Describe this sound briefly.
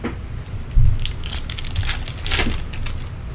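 Trading card pack wrapper being torn open and crinkled by hand, with cards rustling as they are handled.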